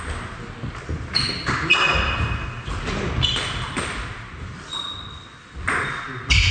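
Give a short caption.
Table tennis ball clicking off bats and the table.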